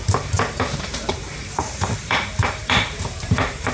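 Kitchen knife finely chopping onion on a cutting board: a quick, uneven run of sharp knocks, with a short pause just under halfway through.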